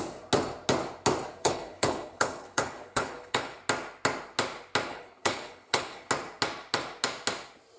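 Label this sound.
hammer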